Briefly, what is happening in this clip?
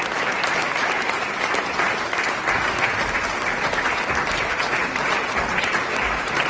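Audience applauding.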